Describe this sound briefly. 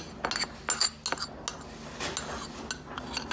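Metal spoon scraping and clinking against a ceramic plate as oil-soaked pepper paste is scraped off it: a run of irregular, sharp clinks and taps with a short ring.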